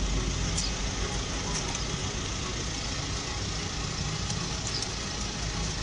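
An engine idling steadily, with a few light clicks on top.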